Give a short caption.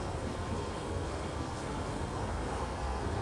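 Steady outdoor ambience: an even low rumbling hiss.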